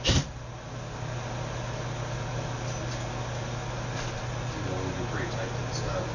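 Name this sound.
drill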